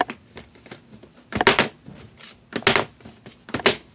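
Empty brass bullet casing flipped and dropped onto a tabletop, clattering as it hits and bounces: four quick clatters of sharp clicks about a second apart.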